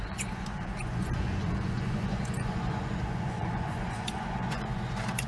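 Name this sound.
car engine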